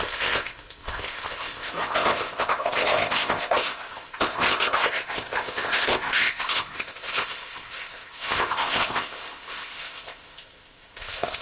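Foil wrappers of Panini Prizm basketball card packs crinkling and rustling in irregular bursts as the packs are handled and stacked, with a brief lull near the end.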